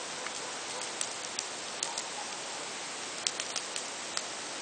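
Burning dried virgin's bower vine crackling faintly, with scattered, irregular small ticks and pops.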